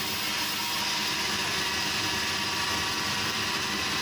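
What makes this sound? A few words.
band saw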